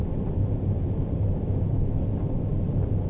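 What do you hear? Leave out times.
Steady low hum of an empty room.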